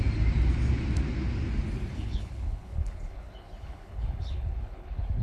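Outdoor ambience: a low, uneven rumble, louder for the first couple of seconds, with a few faint bird chirps in the second half.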